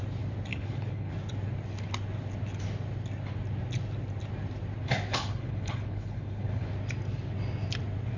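Light clicks from a plastic fork against a clear plastic takeaway box of fried rice vermicelli, with a brief scrape-and-clatter about five seconds in, over a steady low hum.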